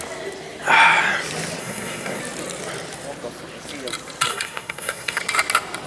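A plastic water bottle being handled, giving a quick run of sharp crinkles and clicks near the end. A short breath comes about half a second in.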